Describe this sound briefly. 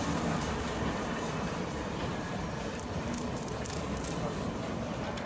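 Historic KSW tram railcar running slowly over depot trackwork.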